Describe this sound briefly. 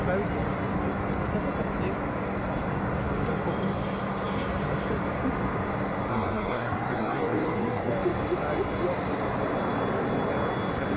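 Jet noise from a JF-17 Thunder fighter's Klimov RD-93 afterburning turbofan in flight, a steady rushing rumble that holds its level throughout.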